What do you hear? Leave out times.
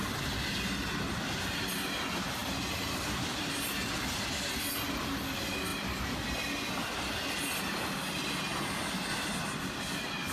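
Double-stack intermodal container cars of a Florida East Coast freight train rolling past: a steady rumble of steel wheels on the rails, with scattered clicks as the wheels cross rail joints and a faint wavering wheel squeal.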